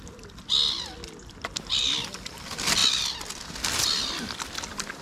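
Gulls calling, a run of harsh, high squawks about a second apart as they crowd in for bread.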